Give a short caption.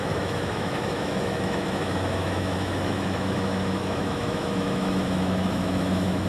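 Kubota DC-70 rice combine harvester working in standing rice, its diesel engine and harvesting machinery running loud and steady under load.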